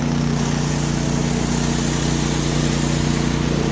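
Pressure washer engine running steadily at a constant pitch, with the steady hiss of high-pressure water spraying from a rotary surface cleaner onto concrete.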